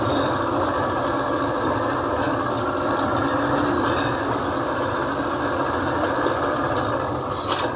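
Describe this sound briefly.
Jeep engine running as the jeep drives over a rough, rocky dirt track, heard from inside the vehicle.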